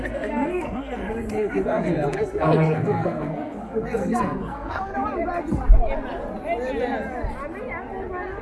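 Crowd chatter: many people talking over one another at once, with a single sharp low thump about five and a half seconds in.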